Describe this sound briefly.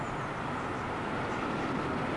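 Two Class 37 diesel locomotives heard from a distance as they approach, their English Electric V12 engines making a steady drone that grows slowly louder.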